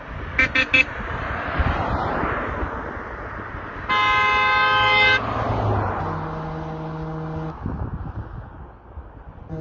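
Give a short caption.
Car horns honking.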